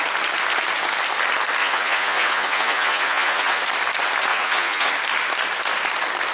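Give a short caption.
Audience applauding.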